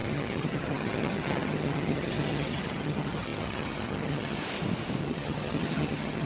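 Small waves washing and breaking against the concrete edge of a jetty, with wind buffeting the microphone in an uneven low rumble. The wash of water swells about two seconds in.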